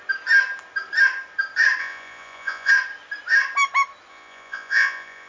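Male Indian ringneck parakeet giving short, sharp whistled calls over and over, roughly one or two a second, with two brief pauses.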